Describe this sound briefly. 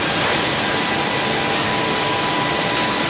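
Steady machine hum of a door-blank press line and its roller conveyors running.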